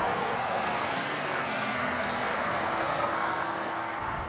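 Two supercars accelerating flat out side by side down a runway: a loud, steady rush of engine and tyre noise with a faint held engine note. It eases off near the end as the cars pull away.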